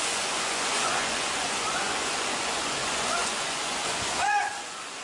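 Steady rushing of river water, with a few brief calls that rise and fall in pitch over it; the loudest comes about four and a half seconds in.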